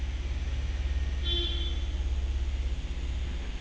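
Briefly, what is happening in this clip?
Steady low-pitched electrical hum under a faint hiss: the background noise of the recording with no distinct event.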